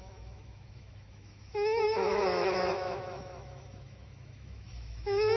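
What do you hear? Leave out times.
A sleeping dog whistling through its nose as it breathes in its sleep.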